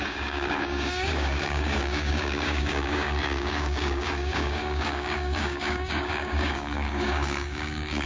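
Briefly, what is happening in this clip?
Electric 3D RC helicopter (XLPower Specter with an Egodrift brushless motor) flying aerobatics: the rotor blades whoosh and chop in repeated surges and the motor whine bends up and down as the pitch loads change, over a heavy low rumble.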